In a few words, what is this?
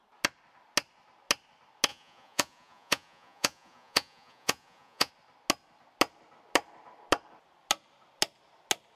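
machete chopping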